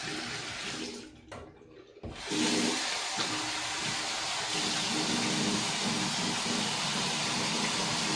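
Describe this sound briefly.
Bathroom sink tap running with splashing as hands and face are rinsed under the water.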